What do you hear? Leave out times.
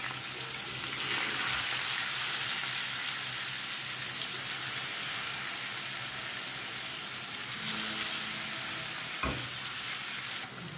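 Marinated chicken pieces sizzling hard in hot oil in a kadai.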